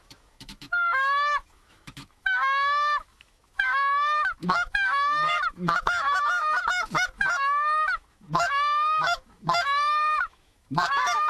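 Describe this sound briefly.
Goose calls blown in quick, overlapping strings of short honks, calling to a flock of geese in flight.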